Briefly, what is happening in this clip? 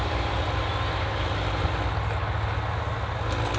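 Engine of a crane-equipped forestry machine running steadily while the crane works.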